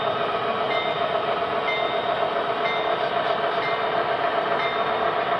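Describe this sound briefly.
Model freight train running along its track.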